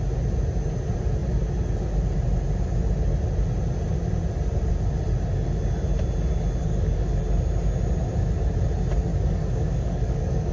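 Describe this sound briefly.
Steady cabin noise inside an Airbus A321 in flight: a low, even rumble of the jet engines and airflow with faint steady tones above it.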